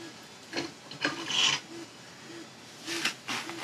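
Short, irregular rubbing and scraping sounds of plastic parts being handled as the resin vat of a resin 3D printer is lifted out of its housing.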